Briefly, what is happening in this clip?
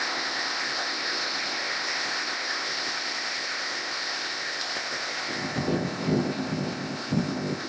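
Steady rushing noise of rain and wind.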